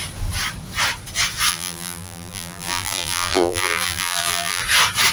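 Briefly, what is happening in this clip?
Hand scrub brush scrubbing a wet, soapy fabric bath mat on a tiled floor.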